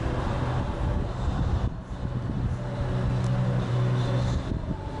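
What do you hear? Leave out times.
A steady low mechanical hum, like a running engine, over outdoor traffic noise.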